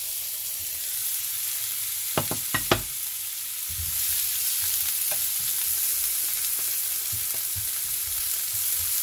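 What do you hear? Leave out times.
Sliced onions frying in butter in a pan.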